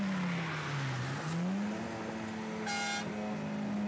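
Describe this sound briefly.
Turbocharged Honda Integra's engine heard from inside the car at motorway speed.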